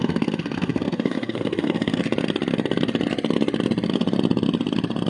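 An engine running steadily nearby, with a fast, even pulse.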